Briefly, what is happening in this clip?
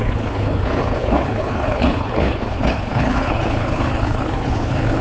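Yamaha Raptor 700R ATV's single-cylinder engine with an aftermarket Monster exhaust, running under load on a dirt trail.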